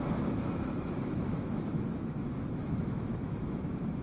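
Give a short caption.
KTM 390 Duke's single-cylinder engine droning steadily at highway speed under heavy wind noise on the helmet microphone.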